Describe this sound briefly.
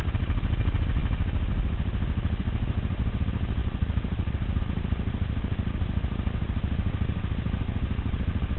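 Quad (ATV) engine running steadily as it rides along a trail, a constant low rumble with no revving changes.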